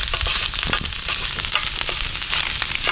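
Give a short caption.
Kokoreç (chopped lamb intestines) frying: a steady sizzling hiss with frequent sharp crackles and pops of spitting fat.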